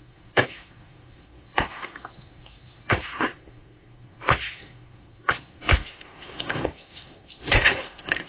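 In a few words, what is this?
wood chopping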